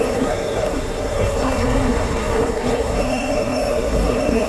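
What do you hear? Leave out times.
Alfawise U10 3D printer printing.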